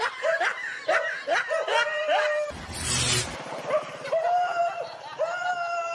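A high-pitched, squeaky voice in quick chattering syllables, then two drawn-out whining calls that rise at the start. A noisy whoosh with a low thump comes about three seconds in.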